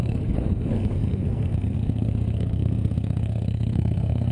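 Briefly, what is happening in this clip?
Harley-Davidson V-twin motorcycle engine running steadily at cruising speed.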